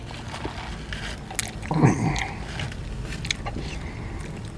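Close mouth noises of a man chewing, with small lip-smack clicks and a short falling 'mm' hum about two seconds in, then sipping a drink through a straw.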